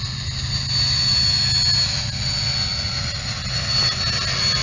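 Eachine E511 foldable quadcopter's motors and propellers whining steadily as it makes a low, fast pass.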